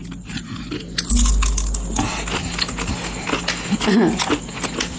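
Chewing and crunching mouthfuls of chocolate, with many small crisp crunches. A dull bump comes just over a second in, and a brief voice sound from one of the eaters about four seconds in.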